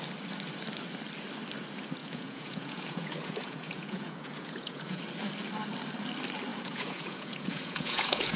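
Spinning reel cranked steadily to reel in a hooked crappie, its gears whirring with small clicks, then water splashing about seven and a half seconds in as the fish is pulled to the surface.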